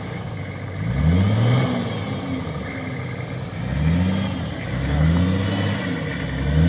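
Nissan Patrol's engine revving in four surges, each rising and falling in pitch, as the 4x4 is driven under load up a steep rutted, rocky track.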